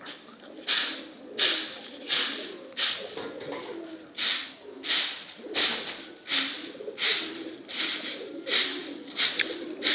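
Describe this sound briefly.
Flock of domestic pigeons cooing continuously.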